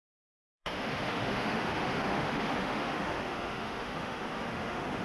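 Small Black Sea waves breaking and washing onto a sandy beach, a steady rushing surf. It starts abruptly about half a second in, after silence.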